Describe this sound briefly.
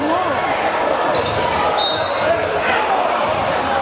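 A basketball bouncing on the court during live play in a large gym, amid the steady noise of crowd and player voices.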